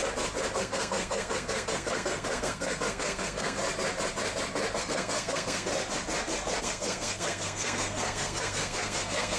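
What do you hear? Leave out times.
Electric chaff cutter running, its blades chopping green fodder in a rapid, even rhythm of cuts over a steady motor hum.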